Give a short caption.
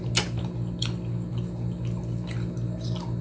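Close-up eating sounds of a person eating fish and rice by hand: scattered short clicks and smacks of chewing and of fingers picking at the plate, over a steady low hum.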